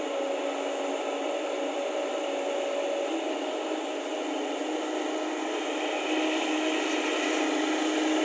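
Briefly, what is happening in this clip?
JCB tracked excavator's diesel engine and hydraulics working under load as it digs and swings a full bucket.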